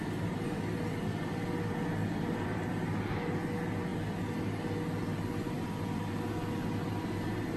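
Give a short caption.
Tractor engine running steadily under load as it pulls a wide tillage disc through stubble, heard from inside the cab as an even drone with a constant hum.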